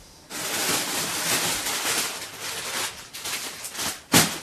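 Rustling of clothes and plastic packaging being handled, starting about half a second in, with one sharp knock near the end.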